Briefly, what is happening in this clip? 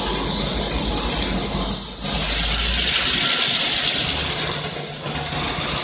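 Freight train of tank cars rolling along the rails: a steady low rumble with a high hiss from the wheels and track.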